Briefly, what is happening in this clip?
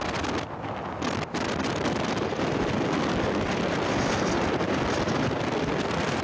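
Steady wind buffeting the microphone of a moving motorcycle, with the motorcycle's running and road noise underneath.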